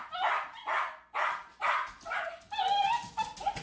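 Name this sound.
dog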